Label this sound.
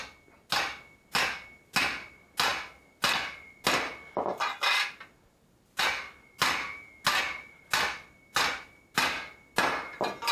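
hammer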